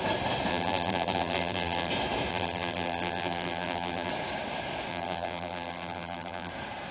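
Freight train of railway tank wagons rolling past on the rails, a steady rumble of wheels on track with a faint whine, fading from about five seconds in as the end of the train passes and moves away.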